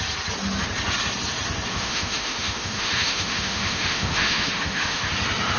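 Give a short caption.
Pressure-washer water jet spraying a quad bike, a steady loud hiss with a low hum underneath.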